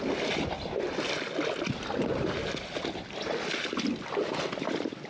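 Loch water sloshing and lapping in short, irregular splashes at the shore's edge.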